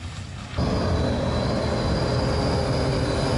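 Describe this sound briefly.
A small car grinding over a rough, broken gravel road surface.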